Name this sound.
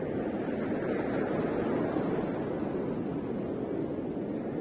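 ocean surf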